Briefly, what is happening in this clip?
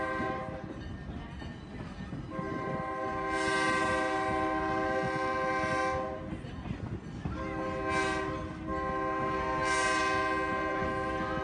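Locomotive air horn sounding a chord in about six long blasts with short gaps.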